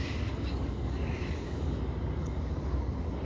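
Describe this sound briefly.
A steady low outdoor rumble.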